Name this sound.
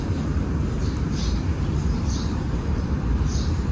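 ambient rumble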